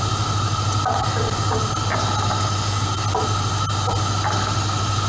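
Carrot slices sizzling in hot sunflower oil in a frying pan as they are dropped in one by one, with a short light sound about every second as each slice goes in. A steady low hum runs underneath.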